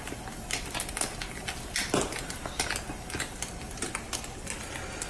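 Matzah brei frying in a pan on a gas burner, crackling with irregular sharp pops.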